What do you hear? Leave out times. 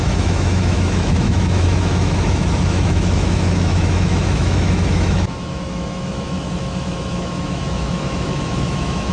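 Steady low rumble and hiss of ship ambience, machinery and wind.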